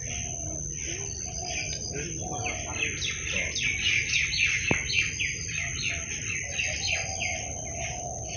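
Several birds singing and calling, with a fast run of short falling notes about three to six seconds in, over a steady high-pitched whine.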